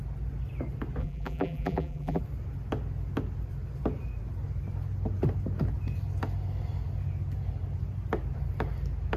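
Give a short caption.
Irregular light taps and clicks from a hard plastic squeegee and fingers working over wet protection film on a car headlight, squeezing the water out.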